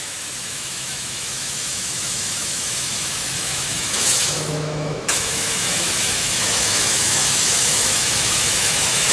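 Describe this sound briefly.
Fiber laser tube cutter's assist gas hissing from the cutting nozzle.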